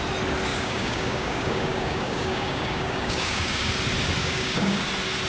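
Truck assembly-line machinery running: a steady mechanical din with a faint constant hum, and a hiss that grows louder about three seconds in. A dull thud comes near the end.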